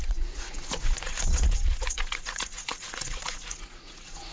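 Wet, salted octopus being handled and rubbed by hand at close range: irregular crinkling and crackling, with a heavy low thump about one and a half seconds in.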